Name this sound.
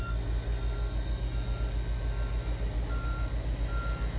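backup alarm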